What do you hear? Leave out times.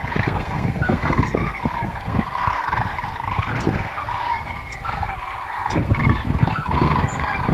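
A large flock of geese honking, a dense, continuous chorus of many overlapping calls. Irregular low rumbles of wind on the microphone run underneath.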